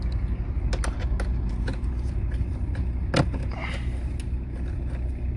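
Sharp clicks and light knocks of parts being handled while a car's heater blower resistor is refitted and screwed back in. They come at uneven intervals over a steady low rumble, with the loudest knock about three and a half seconds in.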